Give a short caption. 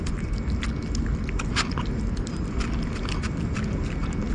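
Orange cat eating wet cat food from a paper plate: quick, irregular chewing and lip-smacking clicks. A steady low background rumble runs underneath.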